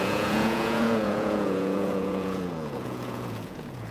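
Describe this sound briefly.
Toyota Tacoma pickup's engine revving under load as the truck churns its tyres through deep, slushy snow to get unstuck; the engine note rises.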